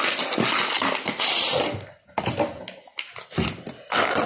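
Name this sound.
spoon scraping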